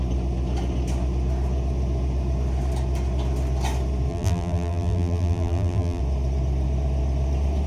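Truck engine running at a steady, low idle, with a few faint clanks over it.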